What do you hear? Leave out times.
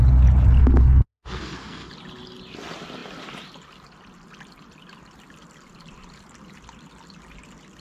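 Shallow stream trickling over gravel into a loch, a steady watery hiss.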